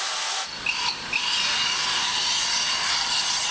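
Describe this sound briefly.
HG/S steam locomotive working hard as it passes with a passenger train: exhaust and rolling train noise.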